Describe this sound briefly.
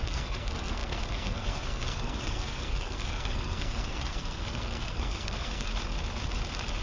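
Steady rain hitting the windshield while a 2010 Toyota Camry drives at highway speed on a wet interstate, heard from inside the cabin: an even hiss of rain and tyre spray over a low road rumble.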